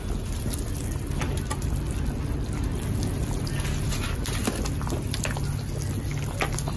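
A plastic ladle serving beef broth and vegetables from a clay pot into a clay bowl: soft liquid splashing and dripping, with a few sharp clicks of ladle on clay in the second half, over a steady low rumble.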